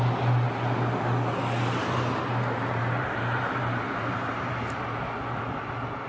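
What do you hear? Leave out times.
Cessna 310's twin six-cylinder piston engines and propellers running up for takeoff.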